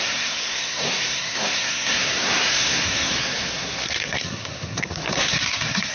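A car running as its tyre presses slowly into a ball covered in candy-coated chocolates. About three and a half seconds in, a rapid crackle of sharp cracks starts as the candy shells begin to break and pop off under the weight.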